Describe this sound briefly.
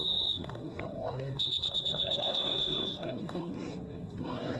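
Referee's whistle.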